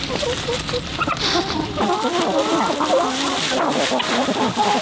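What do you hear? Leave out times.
A flock of chickens clucking and calling.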